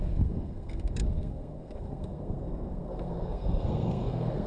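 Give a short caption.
Dirt-bike engines running at idle.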